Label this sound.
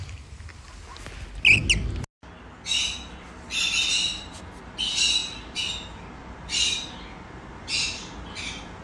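parrot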